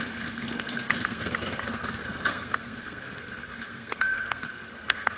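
A motorcycle engine running at idle amid city street noise, its low hum fading after a couple of seconds, with scattered sharp clicks.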